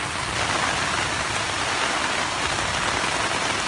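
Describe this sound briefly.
Heavy rain falling steadily, a dense even hiss.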